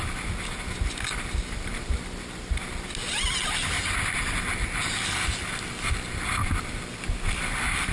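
Nylon stuff sacks rustling and crinkling as they are handled, with scattered knocks and a low rumble from the body-worn camera being jostled.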